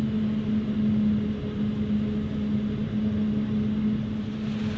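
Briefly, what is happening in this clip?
Claas Jaguar 950 forage harvester chopping maize, with a Fendt tractor pulling a silage trailer alongside: a loud, steady machine drone with a constant pitched hum.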